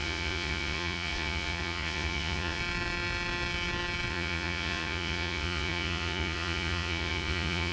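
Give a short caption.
Yamaha RX-King's single-cylinder two-stroke engine, fitted with a stock-style aftermarket Packing Power muffler, accelerating hard.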